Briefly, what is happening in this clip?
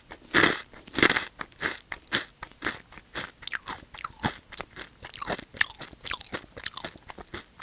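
Crunchy square potato and sweet potato chips being bitten and chewed close to the mouth.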